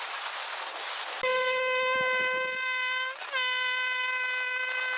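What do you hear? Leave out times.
Handheld canned air horn sounding three blasts, each a single steady note.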